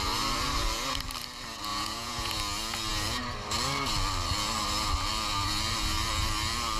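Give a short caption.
1981 Yamaha YZ250's two-stroke single-cylinder engine revving up and down again and again as it is ridden hard over a dirt motocross track, heard from a camera on the bike. Wind rumbles on the microphone underneath.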